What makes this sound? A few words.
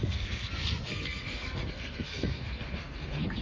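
gull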